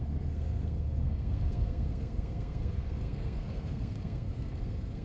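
Steady low rumble of a car driving at about 40 mph on a snow-covered highway, heard from inside the cabin: engine and tyres rolling over packed snow.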